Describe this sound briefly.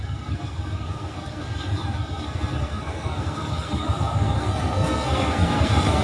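A diesel-hauled express passenger train approaching and entering the station on the adjacent track.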